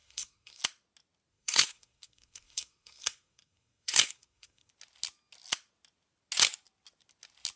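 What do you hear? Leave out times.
A series of sharp clicks.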